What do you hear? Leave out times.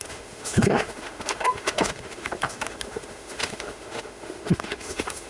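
A steel chisel being worked into a glued joint in an old wooden toerail: scattered knocks, scrapes and cracks of tool on wood.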